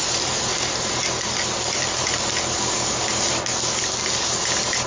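Citadel aerosol spray primer can hissing in one continuous stream as primer is sprayed over a plastic model tank. It starts abruptly and runs about five seconds, with a momentary break about three and a half seconds in.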